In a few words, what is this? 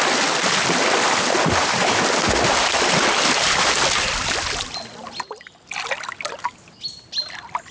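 birds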